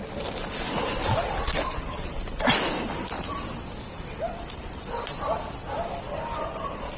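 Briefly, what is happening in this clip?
Night insects, crickets or katydids, keep up a steady high-pitched chorus.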